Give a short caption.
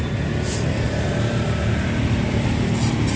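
Steady low rumble of road traffic.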